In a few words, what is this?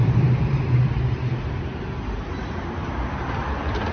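tram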